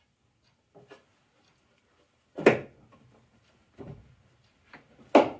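Wooden boards of a beehive box knocking against the plywood jig as they are pushed into place by hand: two loud sharp knocks nearly three seconds apart, with lighter taps between them.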